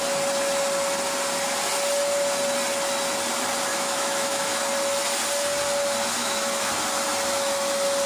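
Terrazzo floor grinder running steadily, wet-grinding the stone into a slurry, with a constant motor whine over the noise of the grinding.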